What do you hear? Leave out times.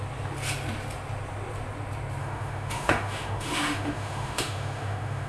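Scattered light clicks and knocks of a homemade hacksaw frame made from PVC water pipe and fittings being handled, its blade set against a PVC pipe.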